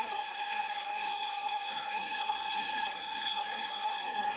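Steam locomotive whistle sounding one long, steady blast that cuts off near the end.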